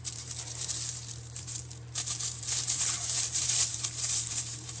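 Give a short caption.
A couple of sharp clicks as a cardboard retail box is handled.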